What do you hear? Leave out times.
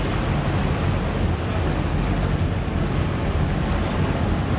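Rough sea water washing and splashing over the deck of an Atlantis tourist submarine as it submerges, with steady heavy wind rumble on the microphone.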